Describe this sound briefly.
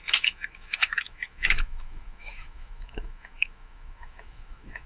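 Computer keyboard keys clicking as a file name is typed.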